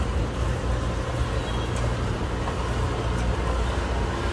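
Steady low rumble of outdoor background noise, with no distinct events standing out.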